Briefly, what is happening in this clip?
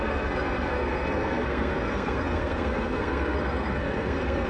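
Boeing 747SP taxiing close by, its jet engines running at taxi power with a steady whine of several held tones over the rush of the exhaust.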